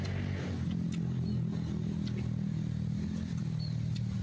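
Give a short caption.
A motor engine running steadily close by, a low even drone with no change in speed. Faint short high chirps and a few light clicks sound over it.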